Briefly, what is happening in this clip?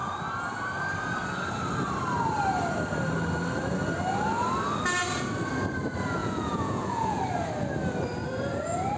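Several fire truck sirens sounding together, in celebration rather than for an emergency.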